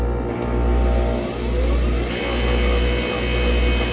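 Nespresso Vertuo coffee machine brewing a capsule: a steady low motor hum that swells and dips about once a second. A faint high whine joins in about halfway through.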